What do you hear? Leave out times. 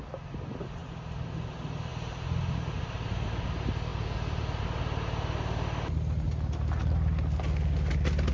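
Jeep Wrangler JK crawling slowly over loose rock, its engine running low and steady while tyres crunch stones with scattered sharp clicks.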